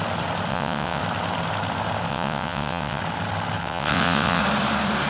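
Two drag racing cars doing burnouts at the starting line: engines running loud and steady, then about four seconds in the sound jumps suddenly louder and harsher as the throttle goes down and the rear tyres spin and smoke.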